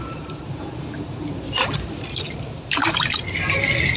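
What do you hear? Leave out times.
Running creek water with a steady low rush, broken by several sharp clicks or knocks.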